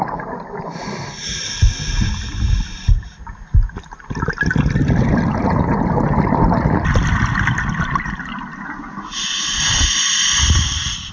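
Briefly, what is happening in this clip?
Scuba diver breathing through a regulator underwater: a hissing inhale.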